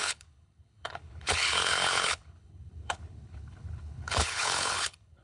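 DeWalt 20V cordless drill spinning a 10 mm socket to back out ignition-coil hold-down bolts, in three short runs of about a second or less. In each run the motor whine rises to a steady pitch, with a few light clicks in the gaps between.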